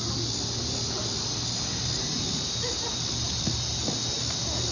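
Steady insect chorus: an even, high-pitched buzzing hiss from insects in the surrounding greenery, over a low steady hum.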